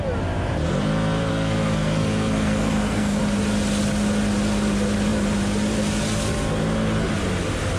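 Can-Am Maverick side-by-side's engine revving up and back down. From about half a second in it pulls at a steady high pitch under throttle, holding until near the end, with a hiss of dirt and debris spraying against the machine.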